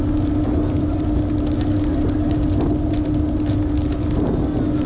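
Fishing boat's engine running with a steady low hum, under a hiss of splashing water and scattered sharp slaps of tuna landing on the deck during pole-and-line fishing.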